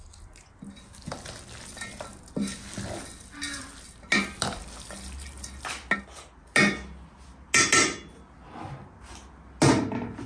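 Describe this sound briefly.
A metal spoon stirring and tossing salad in an enamel bowl, scraping and clinking against the bowl, with about five sharp, louder clanks of the spoon on the enamel.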